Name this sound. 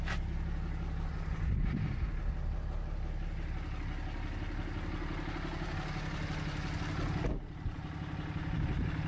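diesel engine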